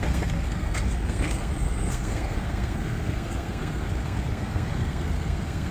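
Steady low road-and-engine rumble of a moving ambulance, heard from inside the patient compartment.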